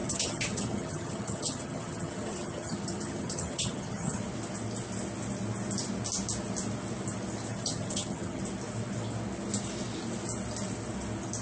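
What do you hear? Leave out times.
Thin stream of tap water running and splashing onto a small turtle's shell and the tiled floor: a steady splatter with frequent irregular sharper splashes.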